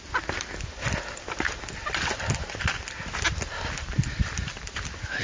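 A hiker's footsteps on a wet dirt forest trail: a loose walking rhythm of soft knocks and scuffs.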